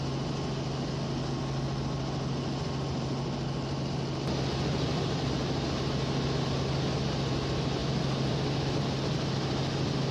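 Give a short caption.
Helicopter cabin noise in flight: a steady low hum from the engine and rotors over a constant hiss.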